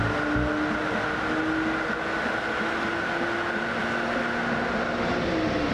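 BMW 330xi's 3.0-litre naturally aspirated straight-six running at full throttle on a chassis dynamometer during a power run, its pitch climbing slowly and steadily with the revs. Near the end the pitch falls away as the run ends.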